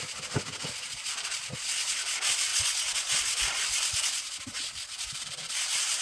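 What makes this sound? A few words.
scrubbing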